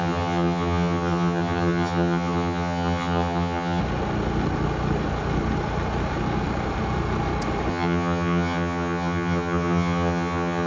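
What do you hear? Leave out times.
Motor scooter engine running at a steady cruise, heard from the rider's seat with wind and road rush.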